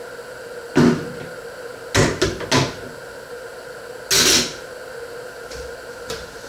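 Kitchen clatter of things being handled: a sharp knock about half a second in, a quick run of three knocks a little later, and another loud knock near the middle, over a faint steady hum.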